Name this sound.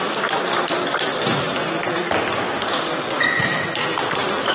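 table tennis ball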